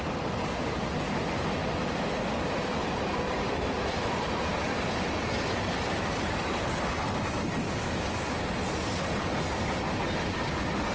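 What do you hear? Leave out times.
Freight cars of a mixed manifest train rolling past.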